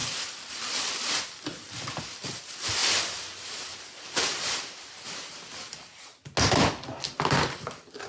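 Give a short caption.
Clear plastic wrapping crinkling and rustling as it is pulled off a hardshell guitar case.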